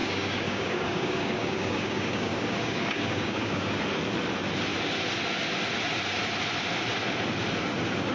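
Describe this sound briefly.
Hot steel rolling mill running: a loud, steady machine din with a low hum as glowing bars move through the roll stands and along the roller tables.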